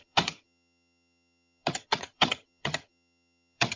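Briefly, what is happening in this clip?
Keystrokes on a computer keyboard, about a dozen separate clicks in uneven groups with short pauses, typing out a word letter by letter.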